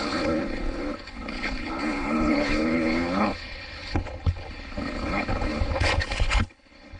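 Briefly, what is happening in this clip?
Small-bore two-stroke dirt bike ridden hard, the engine revving up and falling back again and again, with thuds and knocks from the rough trail.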